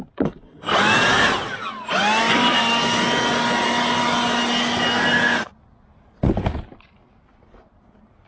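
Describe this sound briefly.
Leaf blower running in two blasts. A short one comes first.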